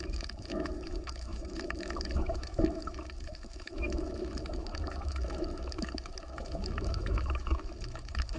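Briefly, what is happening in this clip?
Seawater sloshing and gurgling continuously, with many small clicks and splashes.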